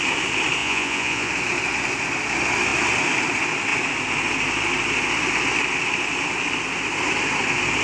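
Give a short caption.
Diesel engines of a heavy wrecker and a crane truck running steadily while they winch an overturned cargo truck upright.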